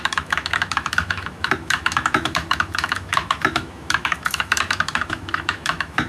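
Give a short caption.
Fast continuous typing on an Akko Kuromi 5108B Plus mechanical keyboard.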